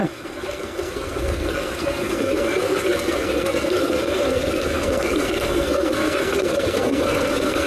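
Water trickling and pouring steadily into a small ditch.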